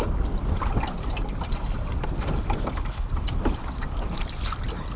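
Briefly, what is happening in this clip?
Wind buffeting the microphone in a steady low rumble, with choppy water slapping and splashing against the side of a small john boat.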